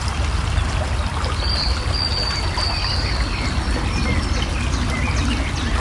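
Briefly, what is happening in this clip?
Outdoor ambience.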